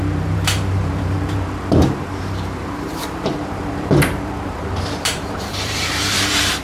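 Two dull knocks and a few small clicks, then a soft paper rustle, as a pinned paper sheet is handled and taken down from a wall, over a low steady hum.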